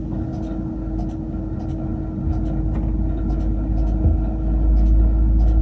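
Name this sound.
cat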